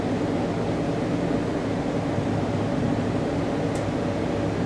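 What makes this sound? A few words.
train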